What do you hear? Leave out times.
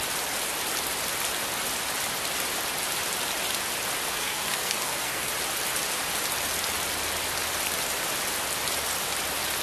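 A steady, even hiss like falling rain, unchanging throughout, with nothing else standing out.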